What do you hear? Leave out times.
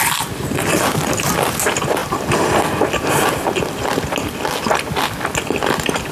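Close-miked chewing and crunching of a mouthful of bibimbap mixed with fresh salad greens, with kimchi.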